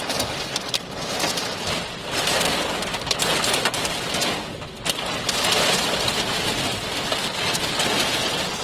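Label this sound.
rain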